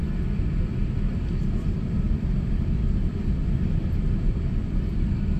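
Steady low rumble inside the cabin of an Airbus A350 taxiing after landing: engine and rolling noise with no breaks.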